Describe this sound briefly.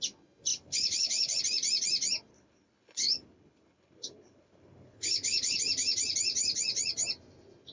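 Female olive-backed sunbird in breeding condition calling.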